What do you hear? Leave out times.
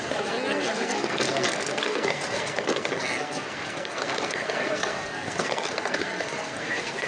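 Park ambience: faint voices of passers-by and footsteps on a stone-paved path.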